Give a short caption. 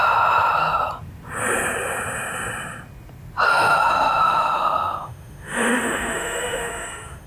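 A woman breathing audibly through a held Pilates chest lift: slow, even breaths that alternate louder and softer.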